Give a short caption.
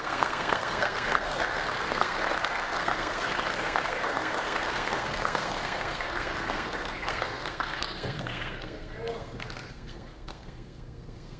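A concert band's last held low note dies away.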